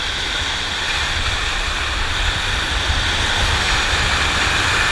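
Whitewater rushing through a river rapid around an inflatable raft, a steady hiss of churning water, with a low rumble of wind buffeting the microphone.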